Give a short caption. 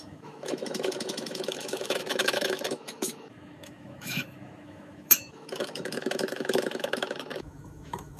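Kitchen prep sounds.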